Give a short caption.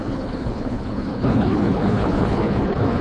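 Automatic car wash machinery running around the car, heard from inside the cabin.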